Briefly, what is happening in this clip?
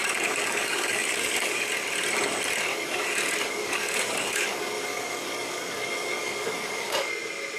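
Benchtop drill press running, its bit enlarging a hole in a small metal part clamped in a drill-press vise, with a steady whine under the cutting noise.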